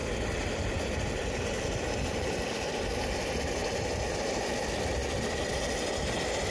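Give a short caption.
Keema mince frying in a pan on a camp stove: a steady rumbling, sizzling noise with no breaks.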